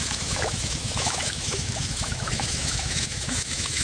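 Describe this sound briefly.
Water sloshing and trickling as a gill net is hauled in by hand through a canal, with wind rumbling on the microphone.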